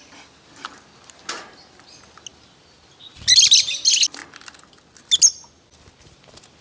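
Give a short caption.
Lovebirds chirping.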